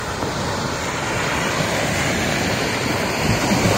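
Small waves breaking and washing onto the shore, mixed with wind buffeting the microphone: a steady rushing noise that grows gradually louder.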